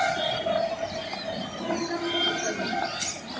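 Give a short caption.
Small birds chirping in short, repeated calls, faint against a quiet background.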